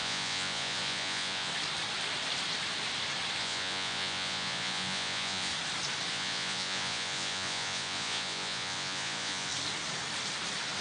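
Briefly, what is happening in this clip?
Steady hiss of rain.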